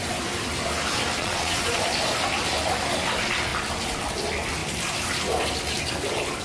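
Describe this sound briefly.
Water running and splashing steadily as a pool vacuum head and its hose are lifted out of the pool.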